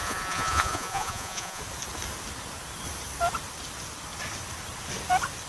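Turkeys calling faintly: a high trilling call in the first second, then three short calls spread through the rest.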